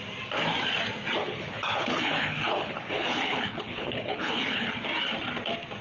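A steel ladle stirring liquid payasam in a metal pot, scraping and clinking against the pot, with sharper knocks about half a second in, near two seconds and near the end.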